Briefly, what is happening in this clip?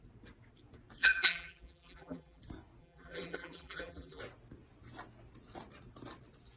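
Close-up chewing and mouth sounds of someone eating a vegetable dish and rice by hand, with small wet clicks throughout.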